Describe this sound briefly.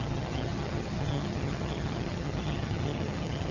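River water rushing steadily, with faint high chirps coming in short clusters a couple of times.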